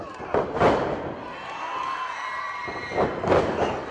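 Impacts of a pro wrestling match in the ring: loud slaps and thuds about half a second to a second in and again a little after three seconds, with the crowd shouting and cheering in between.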